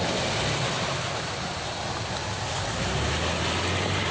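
Jeep engines running under load as a Wrangler tugs a stuck Cherokee XJ with a tow strap, with the XJ's tyres spinning and churning through mud and water. An even hiss lies over the engine hum throughout.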